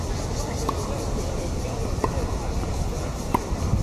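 Tennis ball struck back and forth in a doubles rally: sharp racket-on-ball pops about every second and a half, with the loudest near the end. A steady low rumble runs underneath.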